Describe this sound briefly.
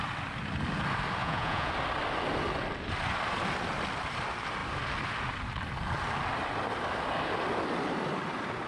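Ski edges carving and scraping across firm groomed snow: a crisp hiss that swells and fades with each turn. Underneath is a steady low rumble of wind on the microphone.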